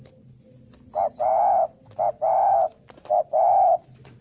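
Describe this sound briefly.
Spotted dove cooing its repeated territorial challenge call ('narung'), the call it gives seeking a rival. The cooing comes in three bouts of about six to eight evenly spaced notes each.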